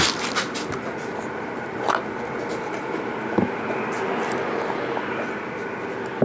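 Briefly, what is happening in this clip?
Hands handling a trading card box and its inner case.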